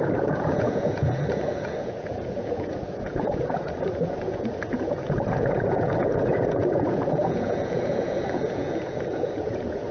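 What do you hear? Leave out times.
Scuba diver breathing underwater through a regulator.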